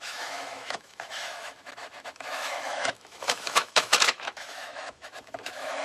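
A plastic card is pressed and drawn over glued decoupage paper on a painted wooden board in a run of rubbing strokes, with a few sharper scrapes in the middle. This is the paper being smoothed flat to push out bubbles and wrinkles.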